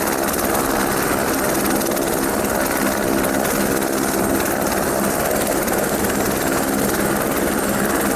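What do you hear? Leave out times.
Helicopter running on the ground with a steady turbine and rotor sound.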